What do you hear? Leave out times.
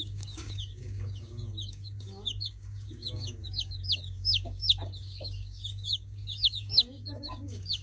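Newly hatched chicken chicks peeping constantly: many short, high, downward-sliding peeps overlapping, with a few lower clucking calls now and then and a steady low hum underneath.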